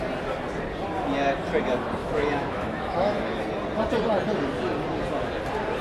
Messe Deutz, Köln, Deutschland - Eisenwarenmesse / Ironware fair
Schritte, englische und asiatische Stimmen, etwas fällt vom Tisch, die Halle rauscht vor Hintergrundlärm.
Steps, English and Asian voices, something falls off the table, the hall rushes with background noise.